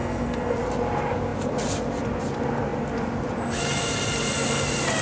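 Power drill driving a screw through a solar screen's base housing into the wall, starting about two-thirds of the way in as a high whine that drops in pitch near the end, over a steady low hum.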